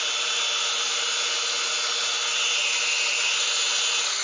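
Corded Milwaukee 1-3/4" SDS Max rotary hammer's motor running at a steady speed with its trigger locked on, a high whine without separate blows, starting to wind down near the end.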